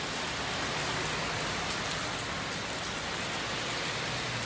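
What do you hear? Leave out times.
Steady rain falling on a wet street and sidewalk, a dense even hiss with scattered drop ticks. The hiss swells now and then as cars drive through on the wet road.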